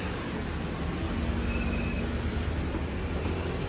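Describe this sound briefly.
Steady road traffic noise with a low rumble of engines and tyres.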